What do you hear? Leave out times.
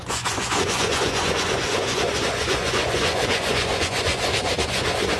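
Small bristle brush scrubbing a foam-lathered leather loafer in rapid, even back-and-forth strokes, a wet scratchy rubbing.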